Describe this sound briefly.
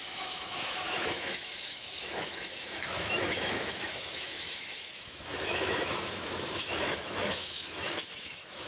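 Loaded coal cars rolling past on the rails.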